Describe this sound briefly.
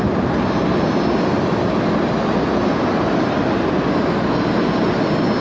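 Jet engines of taxiing airliners running at taxi power: a steady rumble with a faint whine on top.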